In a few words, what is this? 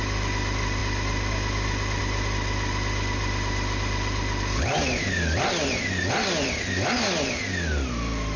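motorcycle engine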